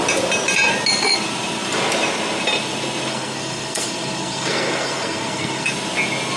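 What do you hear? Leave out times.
Hardened steel slitter knives and spacer rings clinking against each other and the arbor shaft as they are handled during a blade change on a metal slitting machine.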